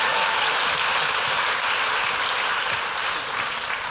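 Audience applauding, the clapping gradually dying down.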